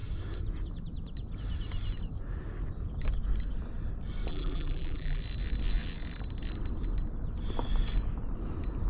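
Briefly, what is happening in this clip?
Spinning reel cranked in bursts while reeling in a hooked trout, its gears whirring.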